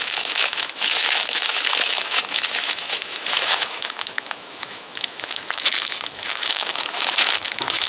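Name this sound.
plastic bag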